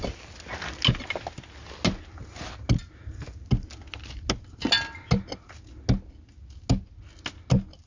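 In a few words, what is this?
hand tool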